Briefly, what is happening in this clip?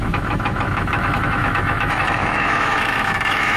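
Backhoe loader's diesel engine running under load while its hydraulic digging arm works.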